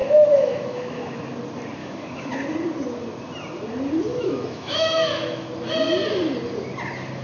Saint-Martin-de-Ré, France - The very peaceful mood of a french village during a sunday morning
In the center of Saint-Martin-De-Ré, near the church.
From 0:00 mn to 2:30 mn, strictly nothing is happening and it's so peaceful (and also important to record it, even if there's nothing).
2:30 mn : bells are ringing nine.
After this, birds are excited. You can hear : Jackdaws, Common Wood Pigeons, European Turtle Doves, Common Swifts.
5:20 mn : bells are ringing again.
Beautiful and so so quiet.